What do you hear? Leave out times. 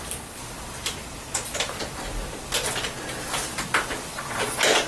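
Sharp clicks and clacks of stainless steel orthosis hardware being lined up and snapped into place on a pair of leg braces.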